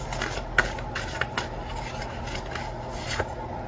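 A deck of tarot cards being shuffled and handled in the hands: soft sliding of cards against each other with a few light card flicks, the sharpest about a second in and near the end.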